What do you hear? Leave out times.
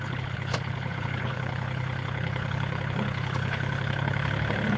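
A few clicks as a red power plug is pushed into a sawmill's switch box.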